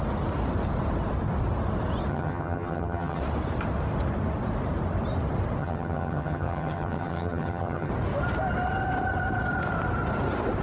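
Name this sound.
animal call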